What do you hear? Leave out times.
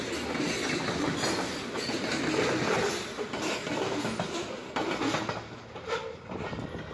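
A freight train's covered hopper cars roll past, their wheels clacking steadily over the rail joints.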